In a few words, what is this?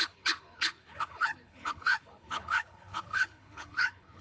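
guineafowl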